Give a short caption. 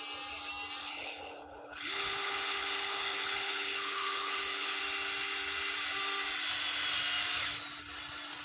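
Huina 1593 remote-control excavator's electric motors whining as it moves its boom and arm and turns, running in several spurts that start and stop sharply.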